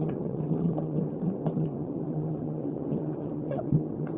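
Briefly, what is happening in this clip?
Fast typing on a laptop keyboard: a dense, continuous run of soft key clicks.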